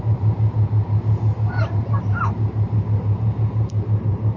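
Ship's diesel engine running with a steady low throb, about six beats a second. A few brief chirps come about one and a half seconds in.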